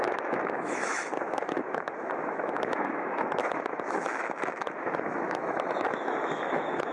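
Many fireworks rockets and firecrackers going off across a city at once: a dense, unbroken crackle of sharp bangs over a steady rumble. A brief hiss about a second in and a thin whistle near the end.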